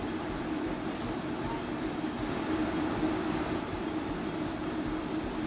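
Airliner cabin noise in flight: a steady rush of engine and airflow noise with a low hum.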